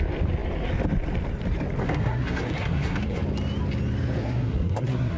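Wind buffeting the camera microphone as a heavy low rumble. A steady low hum comes in about one and a half seconds in, and a few sharp knocks sound near the end.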